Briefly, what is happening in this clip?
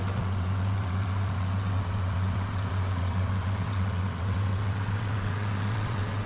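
John Deere 4640's turbocharged 7.6-litre six-cylinder diesel running steadily under load, pulling and driving a manure spreader as it spreads.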